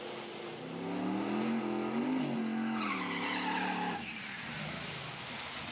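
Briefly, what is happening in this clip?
Drag-racing car engines at the strip. An engine revs with its pitch rising and falling.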